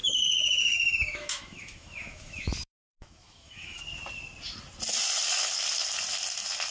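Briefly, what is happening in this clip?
Sliced onions sizzling in hot oil in an iron kadai.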